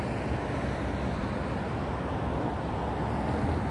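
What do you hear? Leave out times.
Road traffic: several cars passing one after another, their tyre noise swelling and fading, over a steady low rumble.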